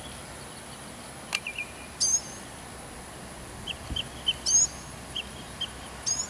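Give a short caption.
Single-engine Cessna's piston engine and propeller running steadily as it lands.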